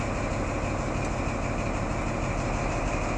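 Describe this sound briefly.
Diesel engine of a Class 43 InterCity 125 (HST) power car working hard as the train pulls away from a standstill.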